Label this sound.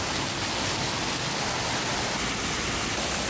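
fountain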